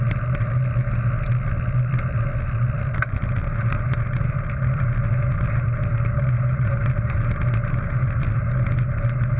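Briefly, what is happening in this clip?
Steady rumble of wind and tyre noise as a mountain bike rolls along a gravel dirt track, muffled through a GoPro HERO3's waterproof housing.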